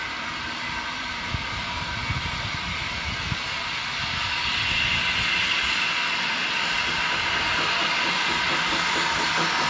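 Avonside 0-4-0 saddle tank steam locomotive No. 1340 'Trojan' approaching slowly. A steady hiss of steam grows louder from about halfway through as the engine draws near, with a few light knocks early on.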